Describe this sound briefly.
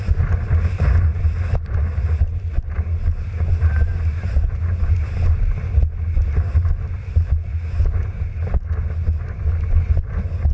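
Heavy wind buffeting the microphone of an action camera on a windsurf mast, over a steady rush and splash of water as the board planes across choppy sea.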